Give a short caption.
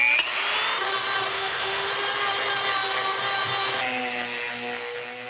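Bandsaw running and cutting through the cured epoxy overhang on the edge of an oak table top: a steady motor hum with a whine. Later the pitch wavers and shifts as a power tool works the edge.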